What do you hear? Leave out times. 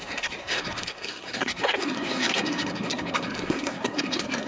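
Blue painter's tape being pulled off the roll and pressed along the seams of primed sheet metal, making a string of short crackles, scrapes and taps.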